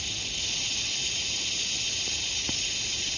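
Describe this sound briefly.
Steady, high-pitched insect chorus with a regular fast pulsing on top.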